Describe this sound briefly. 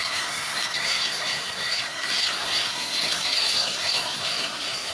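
Wooden marble machine running: steel balls click and clink steadily as they ride the rocker-arm lift and roll around and drop through the wooden bowls.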